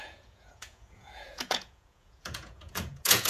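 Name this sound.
impact wrench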